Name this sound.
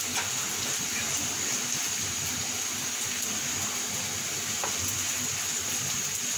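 frying onions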